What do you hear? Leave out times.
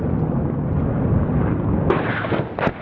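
AH-1Z Viper attack helicopter flying, its rotor beating in a fast, even pulse, amid outdoor gunfire.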